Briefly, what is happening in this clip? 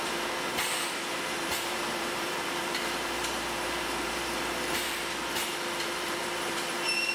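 Hole punching and logo making machine on an LPG gas cylinder production line running with a steady mechanical hum.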